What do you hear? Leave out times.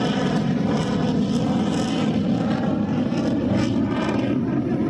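An F-22 Raptor fighter jet's engines running loud as it flies a display pass. A steady jet rumble, with a hissing tone that sweeps up and down as the plane moves across the sky.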